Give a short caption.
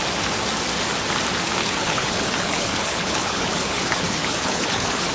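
Steady rain: an even hiss with scattered faint drop ticks.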